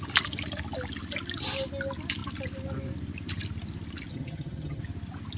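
Water trickling and dripping off a wet fishing net as it is gathered and handled in shallow river water, with many small splashes and drops over a steady low rumble.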